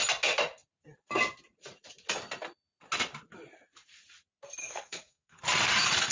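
Metal clicks and clanks from wrench work on a Honda EX5's engine, then about two seconds of loud scraping and clattering near the end as the engine is worked free of the frame.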